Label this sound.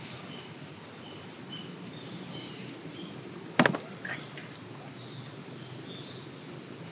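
ambience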